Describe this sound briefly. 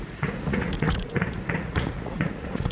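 Aerial fireworks shells bursting.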